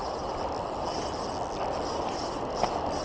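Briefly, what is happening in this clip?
Ocean surf washing in and out around the water's edge, swelling in waves, with a few light clicks.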